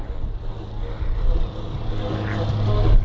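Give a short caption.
Extra 330SC aerobatic plane's engine and propeller droning steadily overhead as it climbs vertically, with wind buffeting the microphone.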